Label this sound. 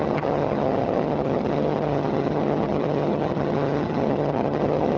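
motorcycle wind noise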